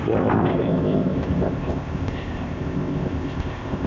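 Wind buffeting the microphone in an uneven rumble, over the low running sound of a slow-moving SUV.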